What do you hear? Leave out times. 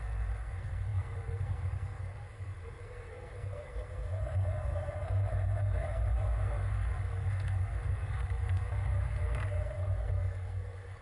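Wind buffeting the microphone of a camera hanging under a high-altitude balloon: a low, gusting rumble that swells and eases, with a few light clicks from the rig.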